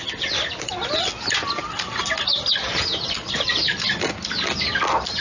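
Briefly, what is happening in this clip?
Close-miked chewing and lip-smacking while eating stir-fried duck and rice: a continuous, irregular run of wet mouth clicks and smacks.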